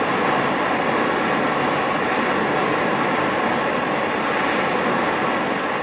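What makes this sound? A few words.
gas torch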